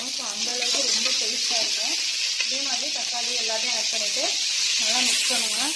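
Shallots, tomatoes, green chillies and garlic sizzling in hot oil in an aluminium pot, stirred continuously with a metal slotted spatula that scrapes against the pot.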